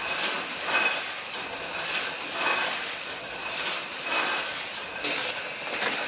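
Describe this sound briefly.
Motor-driven letterpress printing press running, its mechanism clicking and clanking in a steady repeating rhythm.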